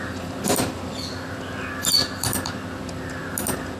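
A few sharp computer mouse clicks, scattered and some in quick pairs.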